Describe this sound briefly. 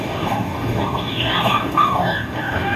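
A rooster crowing faintly: a few short calls.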